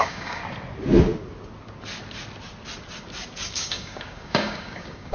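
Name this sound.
spray bottle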